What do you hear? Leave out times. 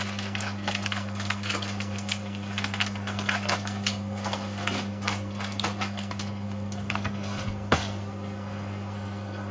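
Kitchen clatter of utensils, plates and pans being handled during food preparation.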